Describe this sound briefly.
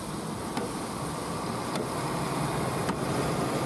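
Seven-section Flexity low-floor tram approaching and passing close by on city street track.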